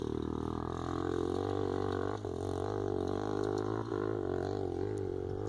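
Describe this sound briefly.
Dirt bike engine running with changing revs.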